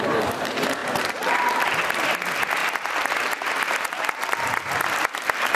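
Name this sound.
applause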